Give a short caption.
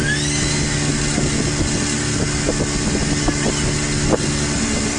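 Passenger boat's engine running at a steady speed, a constant drone under way on the water.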